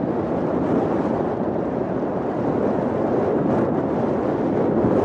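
Steady rush of wind on the microphone and small waves lapping in shallow sea water, cutting off suddenly near the end.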